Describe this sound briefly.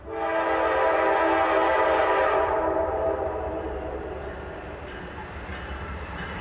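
Freight train led by GE Dash 9 diesel locomotives (C40-9W and C40-9) sounding its horn.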